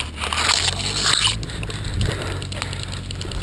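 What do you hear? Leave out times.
Rustling and crunching of leaves and branches brushing close against the microphone, with scattered sharp clicks.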